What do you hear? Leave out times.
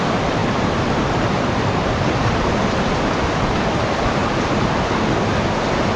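Rapids of a fast mountain river rushing over boulders: a steady roar of white water.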